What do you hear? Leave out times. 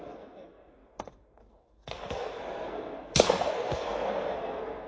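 Shotgun shots.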